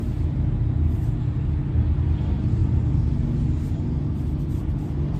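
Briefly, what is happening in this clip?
Steady low background rumble with a faint constant hum, and a few faint soft rustles now and then.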